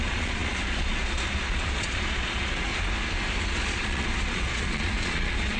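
A steady low rumble and hiss with a faint steady hum, unchanging throughout, with a few faint ticks.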